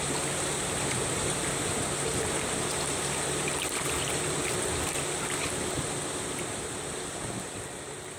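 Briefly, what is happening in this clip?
Harbor ambience of small waves lapping around moored boats.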